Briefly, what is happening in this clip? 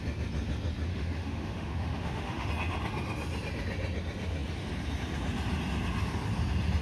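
Double-stack intermodal freight train's container-laden well cars rolling past: a steady rumble of steel wheels on the rails.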